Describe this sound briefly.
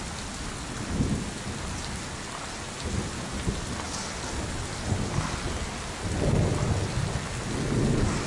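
Street ambience in a heavy snowstorm.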